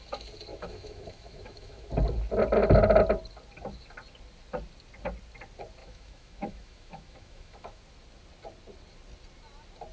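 Trimaran hull dragged a short way up the slipway, giving a loud grating scrape that lasts a little over a second, about one and a half seconds in. After it come scattered light knocks and clicks from the boat settling and gear being handled.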